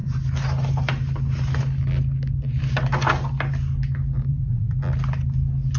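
Paper rustling and scraping as a hardcover picture book is opened and its pages are turned and smoothed by hand, with scattered small taps. A steady low hum runs underneath.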